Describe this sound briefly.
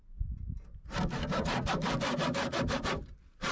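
Handsaw cutting through a wooden board in quick back-and-forth strokes, in several runs with short pauses, finishing a cut that a circular saw's round blade could not carry all the way through.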